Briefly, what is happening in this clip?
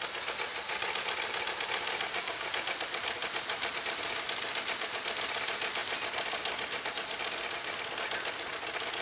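Small rail speeder engines running steadily, with a fast, even ticking beat.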